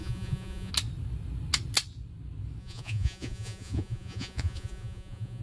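Steady low hum of an indoor shooting range's ventilation. Three sharp clicks come about a second in and just before two seconds, followed by a few fainter ticks.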